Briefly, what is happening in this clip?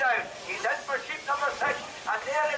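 Continuous, fast speech: the sheep-shearing commentator calling the race without a pause.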